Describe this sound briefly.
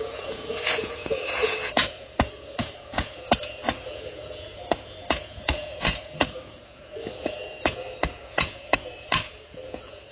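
Small hatchet chopping a thin wooden branch.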